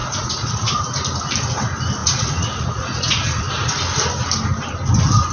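Water from a garden hose running and splashing against a metal window grille and tiled floor, with irregular spattering.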